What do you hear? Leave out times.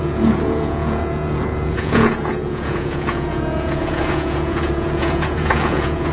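Cat 289D3 compact track loader's diesel engine running steadily under load, driving a Gyrotrac hydraulic mulcher head.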